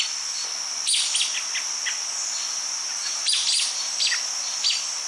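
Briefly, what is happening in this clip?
Summer evening insect chorus: a steady, unbroken high-pitched drone, with short, sharp chirps breaking in irregularly over it, often several in quick succession.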